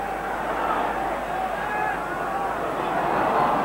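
Football stadium crowd noise: a steady din of thousands of voices, slowly swelling toward the end.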